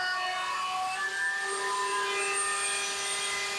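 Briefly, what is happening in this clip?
Electric wood router spinning at high speed in a router table, a steady high whine while pine pieces are fed past the bit to shape their edges.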